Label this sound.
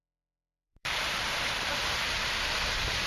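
fountain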